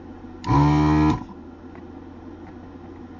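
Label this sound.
vacuum pump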